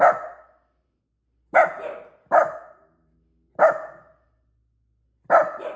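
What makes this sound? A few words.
dog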